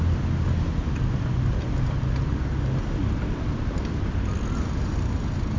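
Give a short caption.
Outdoor park ambience: a steady low rumble of road traffic.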